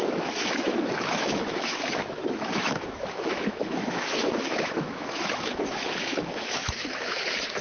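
Steady rhythmic water splashing, about two splashes a second, from kayakers moving through calm shallow water.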